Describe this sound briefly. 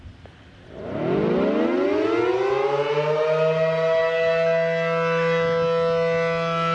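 ACA Allertor 125 rotating warning siren.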